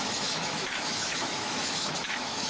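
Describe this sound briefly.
An automatic glass bottle screen printing machine running, a steady mechanical clatter with frequent light clicks and knocks from its bottle conveyor and pneumatic print station.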